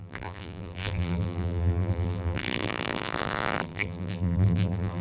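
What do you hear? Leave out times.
Small hammer tapping rapidly on a cast metal pan.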